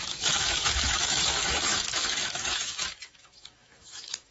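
Small clear plastic parts bag crinkling in the hands for about three seconds, then going quiet.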